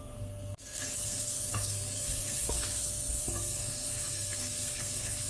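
Butter sizzling as it melts in a stainless steel pot, with faint scrapes and taps of a wooden spoon stirring it. The sizzle sets in suddenly about a second in and then holds steady.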